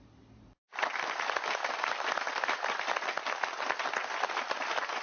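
Applause, a crowd clapping. It starts abruptly about half a second in, after faint room tone.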